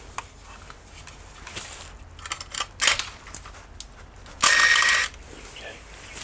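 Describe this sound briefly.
Scattered sharp clicks, taps and clatters of metal parts and tools being handled as a hard drive in its caddy is taken out of an all-in-one PC's metal chassis.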